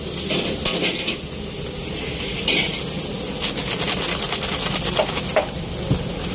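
Steady sizzling hiss of oil frying, with a few faint clicks and knocks of utensils scattered through it.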